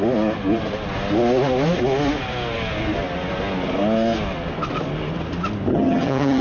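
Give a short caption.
2024 KTM 250 SX two-stroke motocross engine, heard from on the bike, revving up and dropping back over and over as the rider opens and shuts the throttle and changes gear.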